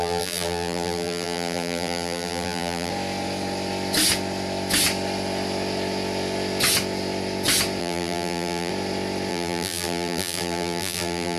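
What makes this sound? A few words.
nail gun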